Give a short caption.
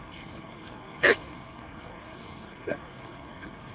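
A steady chorus of night insects trilling high and continuously.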